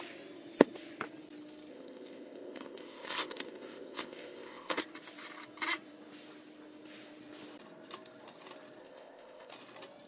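Corrugated galvanized-steel garden bed panels being handled and fastened together: a sharp metal clank about a second in, then a few short mechanical bursts from a cordless drill driving the bolts.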